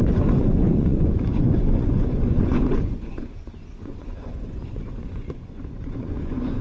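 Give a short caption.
Mountain bike riding over rocky dirt singletrack: tyre rumble with scattered knocks and rattles from the bike over rock, mixed with wind noise on the microphone.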